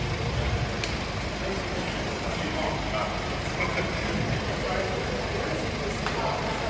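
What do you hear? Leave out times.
Indistinct talk from a small group of people over a steady low rumble, in a reverberant concrete tunnel.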